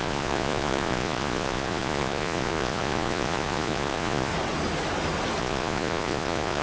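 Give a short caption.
Waterfall: a steady, even rush of falling water with no change.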